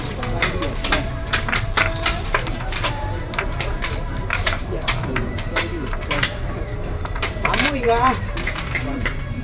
Liyu (Carp) Mountain Park - in the Park
Dialogue among the elderly, Singing sound, Old man playing chess, Binaural recordings, Zoom H4n+ Soundman OKM II ( SoundMap2014016 -5)